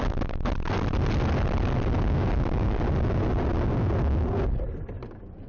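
A car crash heard from inside the car: a loud continuous rush of crunching and scraping, with sharp knocks about half a second in, which cuts off abruptly about four and a half seconds in, leaving a few faint knocks.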